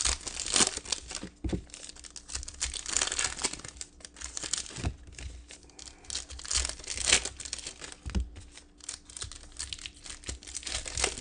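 Plastic trading-card pack wrappers crinkling and tearing open in irregular bursts as cards are pulled out and handled.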